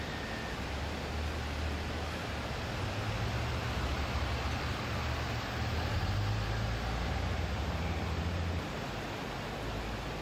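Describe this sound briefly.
Muddy floodwater pouring over a diversion dam's weir: a loud, steady rush of water from a dam overflowing in flood.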